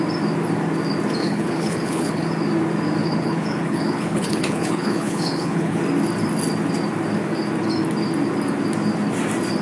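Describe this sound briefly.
Continuous high, even-pitched chirping, like crickets, over a steady low hum, with a few faint knocks.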